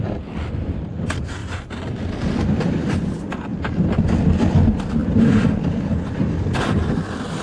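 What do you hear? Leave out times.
Kayak hull sliding over and breaking through river sheet ice: continuous scraping and grinding with irregular sharp cracks and crunches as the ice gives way.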